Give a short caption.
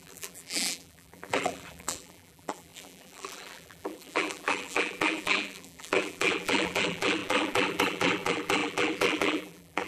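Mallet tapping a wooden-handled bench chisel in quick light strikes, chopping out the waste of a joint in a wooden frame. A few scattered taps come first.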